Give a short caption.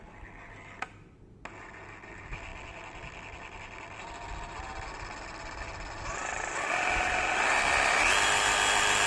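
DeWalt DCS382 20V brushless cordless reciprocating saw free-running with no blade fitted. Its variable-speed trigger is squeezed further in steps, so the motor whine climbs in pitch and gets louder.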